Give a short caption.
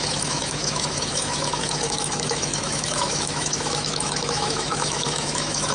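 Water trickling steadily with a fine, crackly patter, over a low steady hum.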